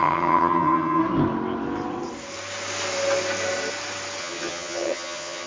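A drifting car's engine note and tyre squeal, held steady, dying away about two seconds in to a quieter, steady hum.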